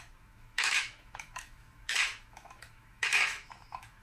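Hard plastic ice pop mould parts clacking: about four short, sharp clicks a little over a second apart as the stick-lids are handled and pushed into the moulds.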